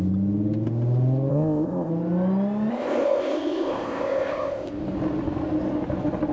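Audi SQ5's supercharged 3.0-litre V6, running an ethanol-blend tune, accelerating hard, heard from inside the cabin: the engine note climbs steadily for about four seconds, drops quickly as the gearbox shifts up, climbs again, then levels off.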